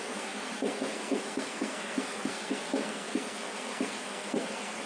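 Felt-tip marker writing on a whiteboard: a quick run of short tapping and scratching strokes, a few a second, over a steady faint hiss.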